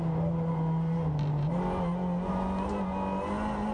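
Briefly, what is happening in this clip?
Renault Clio R3 rally car's 2.0-litre four-cylinder engine running hard at high revs, heard from inside the stripped cabin.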